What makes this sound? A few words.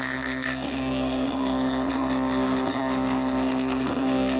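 speaker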